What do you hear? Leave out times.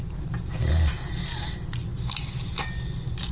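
Paper sachets rustled and torn open over a mug, with scattered small clicks and taps as a hot drink is made and a spoon is worked in the cup. A steady low hum runs underneath.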